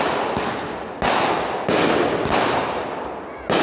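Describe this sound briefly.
Aerial fireworks going off in quick succession.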